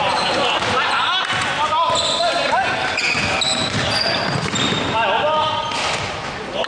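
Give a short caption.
Basketball being dribbled and bounced on a hardwood court, with short sharp impacts throughout, mixed with players' voices calling out across the game, all echoing in a large gymnasium.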